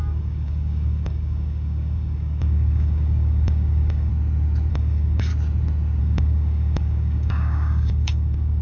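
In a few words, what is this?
car engine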